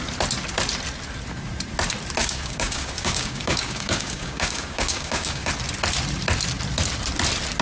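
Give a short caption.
A Gerber survival knife chopping repeatedly into a thin green branch to cut it off for a fishing rod.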